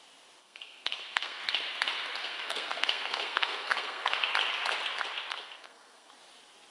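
Applause from a small crowd, individual claps standing out, starting about a second in and dying away after about five seconds.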